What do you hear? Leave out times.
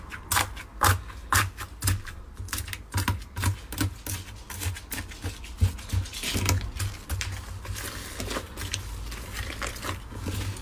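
Slime being pressed, squeezed and folded by hand in a glass dish, giving a fast, irregular run of crisp crackling clicks and pops.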